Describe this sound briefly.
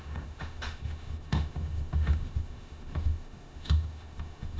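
Hand screwdriver driving a small screw into the plastic front-module parts of an RC truck kit, with irregular light clicks and knocks as the tool and parts are handled.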